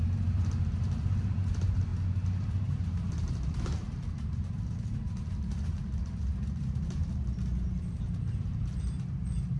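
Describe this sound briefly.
Low engine drone and road rumble inside the cabin of a 2016 Blue Bird Vision school bus under way.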